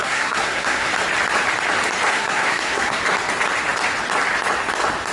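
Audience applauding: many hands clapping together, steady throughout.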